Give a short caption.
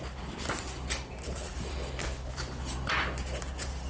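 Paper pages of a hardcover book being turned by hand: soft rustling and flicking of the sheets.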